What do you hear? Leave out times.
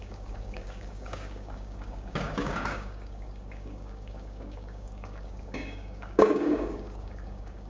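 A pot of sauce simmering with faint bubbling and small crackles as fish is added and stirred in, over a steady low hum.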